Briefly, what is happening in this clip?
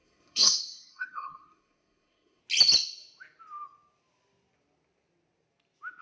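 Pet lutino peach-faced lovebird giving three loud, sharp, shrill calls, with softer short whistles falling in pitch between them.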